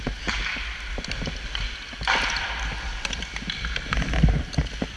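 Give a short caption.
Sled hockey sled gliding on rink ice, with the scrape and clack of stick picks digging in to push it along and short knocks from the sled and sticks. A low rumble from the moving body-mounted camera runs underneath.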